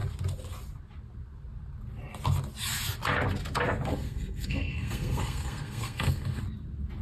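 Pages of a paper picture book being turned by hand: a rustle with a sharp flick of the page about three seconds in, then softer rubbing of paper as the page is pressed flat.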